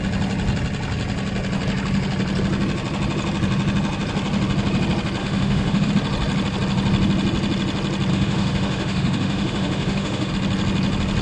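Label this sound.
outboard motor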